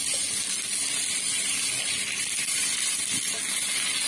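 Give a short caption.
Omelette batter of beaten egg, onion and green chilli sizzling as it is poured onto a hot tawa and spreads out; a steady high hiss.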